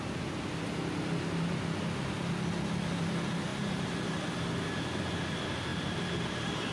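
A steady low motor hum over a constant hiss, swelling a little in the middle, with one brief high chirp just after the start.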